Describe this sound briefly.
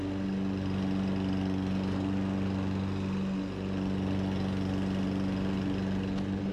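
Scraping and crackling of hands pulling weeds among loose river rocks.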